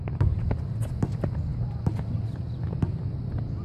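Basketball bouncing on a hard outdoor court: a string of separate sharp thuds at uneven intervals as the ball is dribbled and passed.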